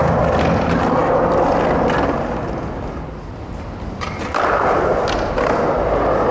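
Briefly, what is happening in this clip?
Skateboard wheels rolling over concrete.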